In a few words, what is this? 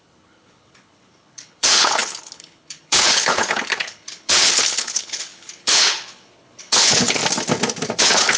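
BB pistol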